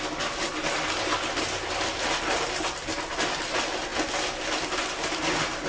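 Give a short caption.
A plastic chip bag crinkling and rustling as it is handled.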